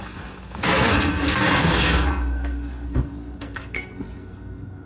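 Oven door opened and a ceramic casserole dish set onto the oven's wire rack: a sudden scraping rush about a second in that fades over a second and a half, followed by a few light clicks.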